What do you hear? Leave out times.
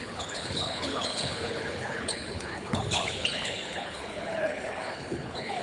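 A basketball being dribbled and bounced on a hardwood gym floor, with short high sneaker squeaks scattered through, over a steady murmur of voices in a large echoing gym.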